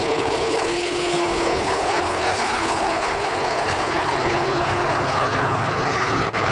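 Two Super Sedan drag-racing cars accelerating hard down the strip from the start line, engines revving at full throttle. The engine note drops about a second in, as at a gear change.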